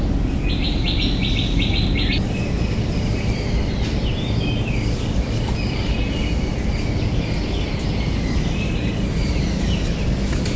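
Outdoor ambience: a steady low background noise with small birds chirping here and there. About half a second in, a quick pulsed trill of some seven even notes lasts under two seconds.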